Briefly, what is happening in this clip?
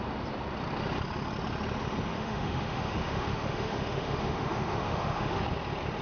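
English Electric DG-class diesel-electric locomotive running under power as it hauls a train of carriages past.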